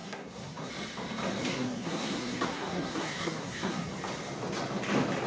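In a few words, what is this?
pipe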